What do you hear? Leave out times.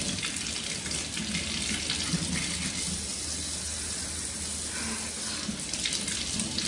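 Kitchen faucet running steadily into the sink, the stream splashing over apricots being rinsed by hand under it.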